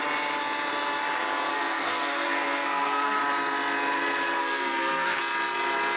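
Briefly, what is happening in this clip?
Racing speedboat engines running hard at high revs, several engine notes sounding at once.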